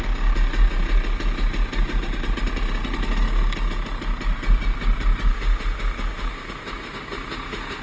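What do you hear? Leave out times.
Dirt bike engine on a helmet camera, with a low wind rumble on the microphone.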